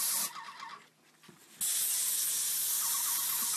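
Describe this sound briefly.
Airless paint sprayer gun on an extension pole spraying paint: a steady hiss with a fast pulsing underneath.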